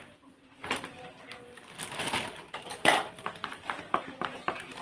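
Thin plastic bag crinkling and rustling as food is packed into it, with scattered light clicks and one sharper knock a little after three seconds.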